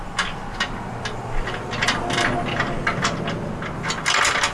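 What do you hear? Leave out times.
Irregular metallic clicks and clinks of steel bolts, nuts and washers being fitted by hand to a bolted steel cross member.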